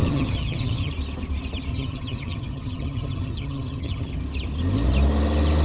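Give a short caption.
A Suzuki mini truck's engine running and revving in three swells as it reverses slowly.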